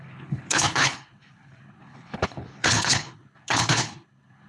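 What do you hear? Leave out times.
Pneumatic nail gun firing fasteners into a plywood enclosure panel.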